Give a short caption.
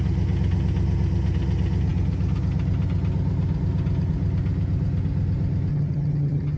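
1964 Studebaker Avanti's V8 engine idling steadily, heard from inside the cabin.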